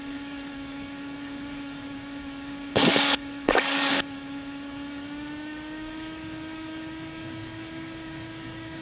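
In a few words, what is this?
aircraft engine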